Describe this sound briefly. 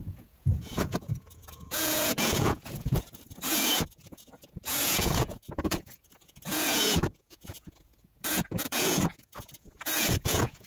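Carpentry work noise on OSB panels: rubbing and scraping of wood and tools in short bursts, each broken off by a brief silent gap.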